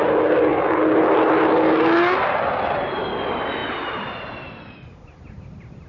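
Avro Vulcan XH558's four Rolls-Royce Olympus turbojets at full power in a steep climb, giving the Vulcan howl: a loud howling wail over the jet roar. The sound falls away sharply about four and a half seconds in.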